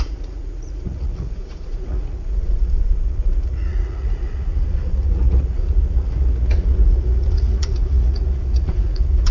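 In the cab of a Volkswagen Caddy van, a couple of sharp clicks as it is put into gear, then the engine pulls away and grows louder as the van picks up speed, with road rumble under it.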